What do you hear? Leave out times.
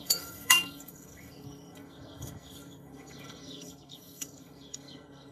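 Several light clicks and clinks from plastic pipe hoops and small fittings being handled.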